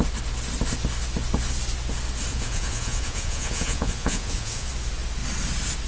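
Wooden pencil writing on graph paper: a run of short, light scratching strokes as two words are lettered by hand.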